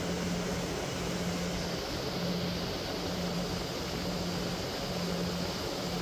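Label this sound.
ferry engine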